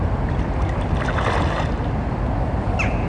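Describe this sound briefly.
Steady rush of shallow river water.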